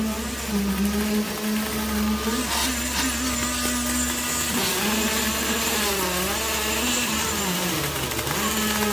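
Concrete pump truck's engine running steadily under load while concrete is pumped through the end hose. Its pitch sags briefly twice, about six and eight seconds in, then recovers.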